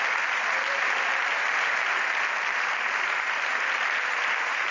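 Members of parliament applauding from their benches: many hands clapping densely at a steady level.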